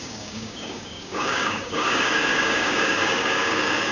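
Stir-frying in a wok on a gas burner: a steady rushing hiss comes on suddenly about a second in and keeps going.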